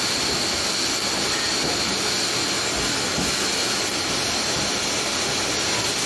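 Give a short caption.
Electric motor-driven tool running continuously at a steady speed, a even hissing whir with no breaks.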